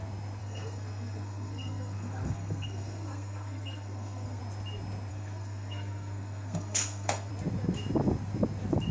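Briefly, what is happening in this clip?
Several sharp knocks of a metal baseball bat striking pitched balls, over a steady low hum.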